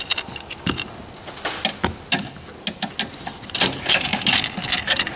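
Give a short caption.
Screwdriver backing out small screws from a laser printer's main board and sheet-metal frame. Fast clicking and scraping comes in four spells with short pauses between them, with a few handling knocks.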